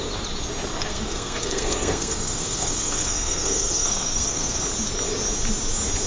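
Insects buzzing in a steady high-pitched drone that grows louder about one and a half seconds in, over faint rustling of footsteps on grass.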